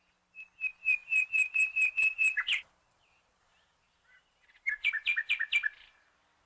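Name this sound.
bird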